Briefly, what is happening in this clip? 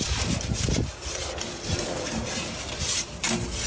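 A perforated metal pizza peel scraping and rubbing on the oven's baking stone as the pizza is slid and turned, in irregular rasping strokes.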